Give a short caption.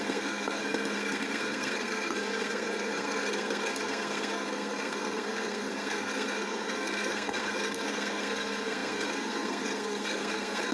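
Hot-air popcorn popper running, its fan and heater making a steady whirring.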